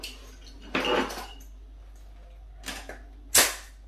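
Metal caulking gun handled while its adhesive tube is swapped: a few light clicks, a longer metallic rattle about a second in, and a sharp metallic clack about three and a half seconds in, the loudest sound.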